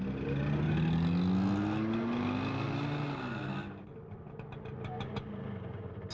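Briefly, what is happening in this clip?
Motor vehicle engine accelerating.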